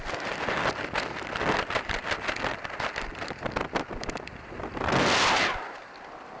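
Wind buffeting the microphone of a helmet-mounted camera during a parachute descent: a loud, gusty rush with a stronger blast about five seconds in, then a brief lull before it picks up again.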